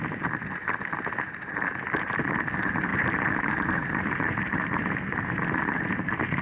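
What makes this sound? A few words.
wind noise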